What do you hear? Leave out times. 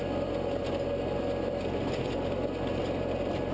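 International tractor engine running steadily under load, driving a rear-mounted PTO rotary tiller that churns through the soil.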